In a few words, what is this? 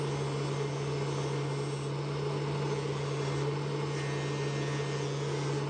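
polishing machine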